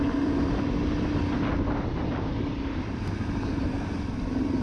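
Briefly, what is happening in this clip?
Suzuki DR-Z400's single-cylinder four-stroke engine running under way on a trail, the revs rising and falling with the throttle.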